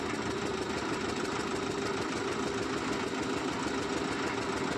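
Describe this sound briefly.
Borewell drilling rig running steadily, its engine and hydraulics driving the drill in the bore, with a fast knocking rhythm.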